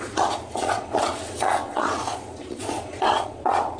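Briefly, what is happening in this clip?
A metal spoon stirring dry gram flour and spices in a bowl: irregular scrapes and light clinks of the spoon against the bowl.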